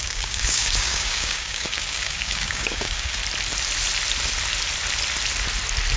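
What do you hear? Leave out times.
Pork belly and gochujang-marinated deodeok sizzling steadily in the rendered fat on a cast-iron cauldron-lid griddle, while metal tongs turn and stir the food.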